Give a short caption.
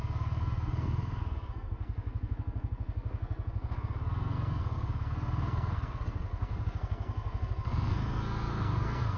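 Honda CB 250F Twister motorcycle's single-cylinder engine running steadily while riding.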